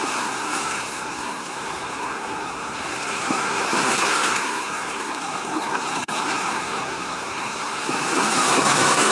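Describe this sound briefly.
Ocean surf, with waves washing in and drawing back.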